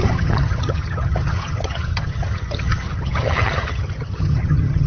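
Wind rumbling on the microphone over small waves lapping at the shore, with scattered light ticks and splashes.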